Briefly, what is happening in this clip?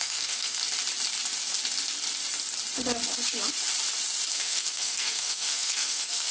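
Chopped onions sizzling in hot oil in a kadai, a steady hiss, with a steel spatula stirring and scraping against the pan. The onions have just gone into oil tempered with mustard seeds, urad dal and dried red chillies.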